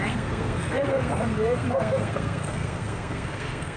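Steady low street-traffic hum, with a few short calls from people's voices in the first two seconds.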